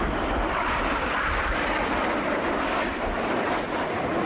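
A formation of BAE Hawk T1 jet trainers flying past, their Adour turbofan engines making a loud, steady rushing jet noise. The deep rumble underneath thins out after about two seconds.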